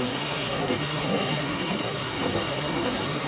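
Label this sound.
lathe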